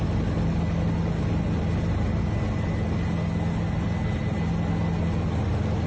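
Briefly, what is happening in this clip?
Loud, steady engine drone with rushing air, heard from inside an army aviation aircraft over the desert, with a faint high whine through it.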